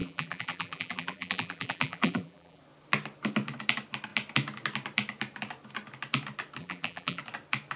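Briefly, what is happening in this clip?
Typing on an Ajazz AK820 Pro gasket-mounted mechanical keyboard with pre-lubed Ajazz Moon linear switches and PBT keycaps: a fast, continuous run of keystroke clacks.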